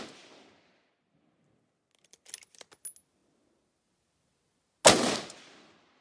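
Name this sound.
rifle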